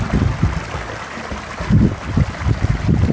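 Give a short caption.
Shallow muddy water running and trickling over a drained pond bed, with a few dull low thumps.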